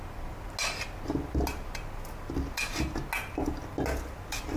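Metal spoon clinking against a stainless steel bowl, about half a dozen irregular clinks, as chopped onion, chili, garlic and ginger are scraped out, with soft thuds of the pieces dropping into a plastic blender cup.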